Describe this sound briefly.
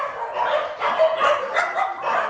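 Many kennelled shelter dogs barking together, one call on top of another.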